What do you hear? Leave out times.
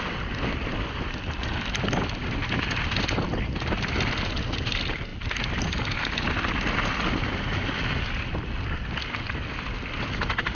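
Wind buffeting an action camera's microphone as a YT Decoy mountain bike descends fast over a wet gravel trail. Tyres rumble on loose stones and the bike rattles, with sharp knocks over rough ground a few times.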